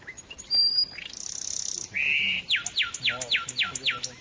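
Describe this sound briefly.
A wren singing two loud phrases, each a rapid series of clear down-slurred whistled notes that speeds into a quicker trill.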